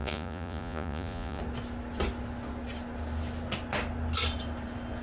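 Hands pressing and handling soft bread dough on a wooden cutting board, with about five short light knocks and taps, two of them close together around four seconds in, over a steady low hum.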